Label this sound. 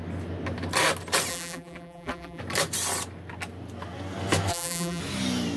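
cordless drill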